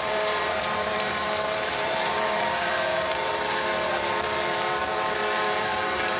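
Phoenix Coyotes arena goal horn blowing one long steady chord over crowd noise, cutting off near the end.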